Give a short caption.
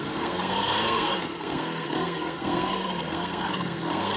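Quad bike engine running, its revs rising and falling again and again.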